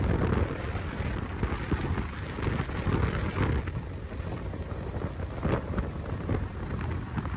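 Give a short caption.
Wind buffeting the microphone over the running engine and tyre noise of a Bajaj Pulsar 220 motorcycle at highway speed. The noise is steady and gusty.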